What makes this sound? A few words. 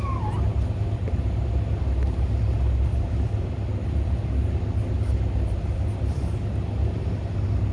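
kitten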